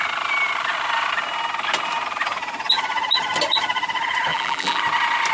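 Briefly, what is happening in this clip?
Canaries singing: continuous rapid rolling trills.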